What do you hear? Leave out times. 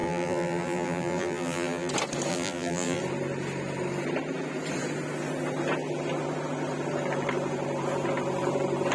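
JCB backhoe loader's diesel engine running steadily as it works, with scattered knocks and clatter of stones and earth dropping into a steel tractor trolley.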